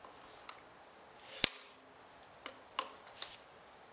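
Short sharp clicks of a hand tool on the inspection plugs of a Kawasaki KLR650's engine side cover as they are worked free: one loud click about one and a half seconds in, then a few lighter clicks.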